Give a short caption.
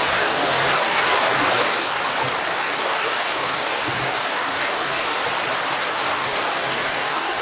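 Creek water flowing.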